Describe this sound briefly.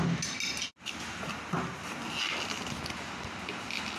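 Steel wrenches clinking and scraping against each other and against a brass flare nut as the copper refrigerant line connections of a split air conditioner's indoor unit are tightened.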